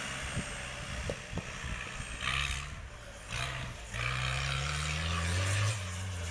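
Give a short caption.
Small engines of home-built racing tractors revving up and dropping back repeatedly as they drive.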